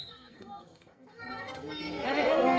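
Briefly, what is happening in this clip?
Referee's whistle.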